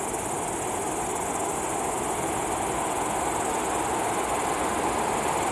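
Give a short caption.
Crickets chirping steadily.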